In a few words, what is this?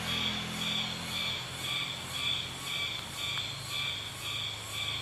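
animal chorus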